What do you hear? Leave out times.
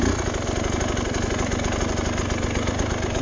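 On-board enduro dirt bike engine running under way on a dirt trail.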